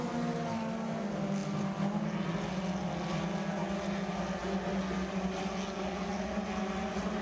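Several front-wheel-drive race cars racing on a dirt oval, their engines running together as a steady, loud drone of several overlapping engine notes.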